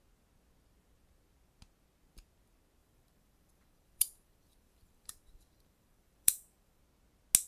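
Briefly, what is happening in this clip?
Metal lever nail clipper snapping through natural fingernails, one sharp clip at a time.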